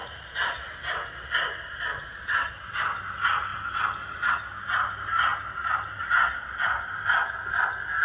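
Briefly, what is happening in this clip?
Steam sound from the DCC sound decoder in a Bachmann Fairburn 2-6-4 tank model locomotive, played through its onboard speaker as the loco runs.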